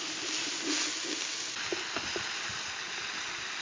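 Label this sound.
cooking pot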